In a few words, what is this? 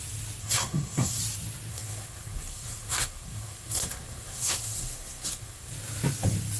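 slime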